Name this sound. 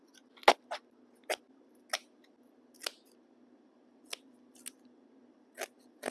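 fish scaler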